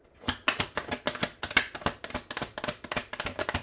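A deck of tarot cards being shuffled by hand: a rapid, dense run of crisp card clicks starting about half a second in and stopping just before the end.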